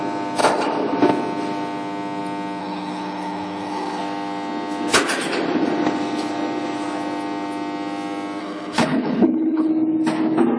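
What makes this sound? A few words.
machinery hum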